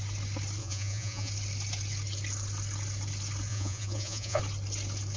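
Kitchen tap running in a steady stream into a metal sink as raw shrimp are rinsed under it. A steady low hum sits underneath, and there is one short sharp click a little over four seconds in.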